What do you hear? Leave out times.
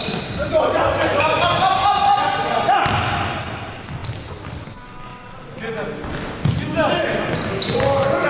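A live indoor basketball game: the ball bouncing on the hardwood court, sneakers squeaking, and players calling out to each other, all echoing in a large gymnasium.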